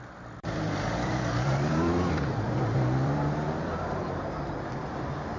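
Street traffic noise: after an abrupt jump in level about 0.4 s in, a motor vehicle's engine rises in pitch and then falls away over a steady wash of road noise, with some voices mixed in.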